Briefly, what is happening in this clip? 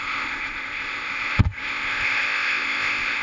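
Skis hissing and scraping over hard-packed snow at racing speed, with wind buffeting the microphone; the hiss swells and eases with the turns.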